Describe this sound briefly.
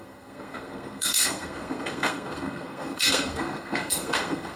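Beko WTK104121W front-loading washing machine with its drum turning the wet load in a wash or rinse tumble.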